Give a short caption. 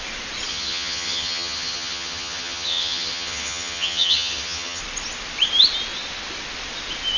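Birds chirping in many short, high calls and quick pitch glides, over a faint steady hiss.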